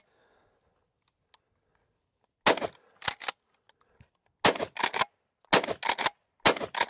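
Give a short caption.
Rock Island All Gen 12 pump-action 12-gauge shotgun.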